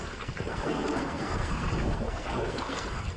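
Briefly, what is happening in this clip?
Tandem kayak being paddled: double-bladed paddles dipping and splashing, water sloshing at the hull.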